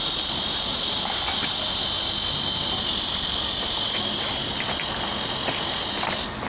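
Steady high-pitched buzzing of a cicada chorus that cuts off suddenly near the end, followed by a few sharp taps.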